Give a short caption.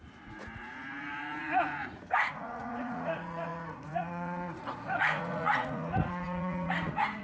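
A herd of beef cattle mooing and bellowing, many calls overlapping one after another.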